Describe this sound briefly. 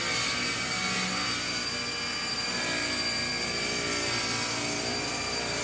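Table saw running steadily with a constant high whine while ripping a long board along the fence.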